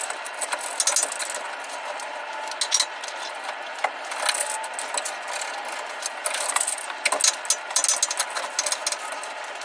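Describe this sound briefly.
Steel round tubing and a bar clamp being set into a truck's notched frame rail: irregular sharp metal clinks and knocks.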